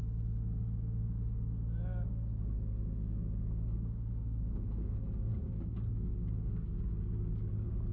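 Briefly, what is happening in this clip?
A 3-tonne JCB mini excavator's diesel engine running steadily under load, heard from inside the cab, with tones that shift in pitch as the arm works.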